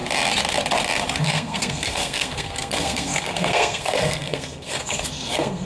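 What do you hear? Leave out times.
Egg carton being handled: the lid opened and eggs taken out, with crinkling and a run of sharp clicks and knocks.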